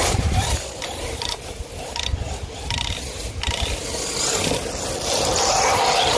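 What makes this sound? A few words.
RC car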